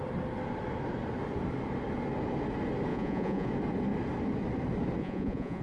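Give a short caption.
JR East 209 series (2100 subseries) electric commuter train running, heard inside the passenger car: a steady rumble of wheels and running gear. Clicks of wheels passing over rail joints come now and then.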